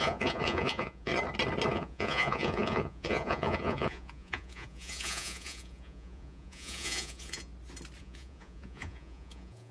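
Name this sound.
spoon and bowl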